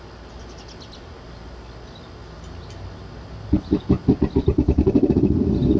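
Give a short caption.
Homemade metal-melting furnace firing up through the pipe in its side.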